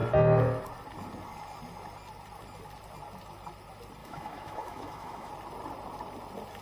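A piano chord dies away in the first second, then steady, muffled underwater noise from the dive camera's recording, with faint water gurgles. It fades out near the end.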